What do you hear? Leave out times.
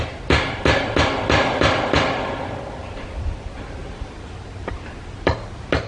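Hammer driving staples into a wooden fence post to fasten welded wire fence.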